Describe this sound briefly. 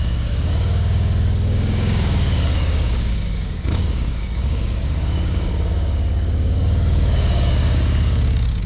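Harley-Davidson Ultra Limited's V-twin engine running at low speed.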